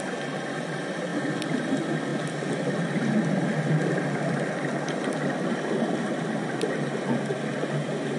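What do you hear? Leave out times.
Underwater ambient noise picked up by a GoPro camera in its waterproof housing: a steady muffled rush with faint scattered clicks.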